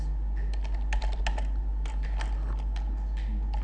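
Computer keyboard being typed on: irregular key clicks in quick runs and pauses as a line of code is entered, over a steady low hum.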